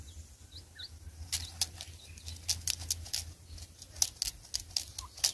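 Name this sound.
bird pecking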